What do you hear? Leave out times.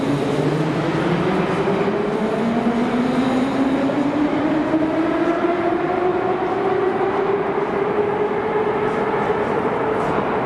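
81-717/714 'Nomernoy' metro train pulling out of the station, its traction motors giving a whine that climbs steadily in pitch as it accelerates, over the rumble of the wheels.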